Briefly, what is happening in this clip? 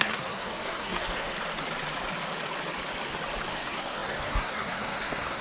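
Small rocky stream rushing over little cascades, a steady even flow of water, with a few light knocks now and then.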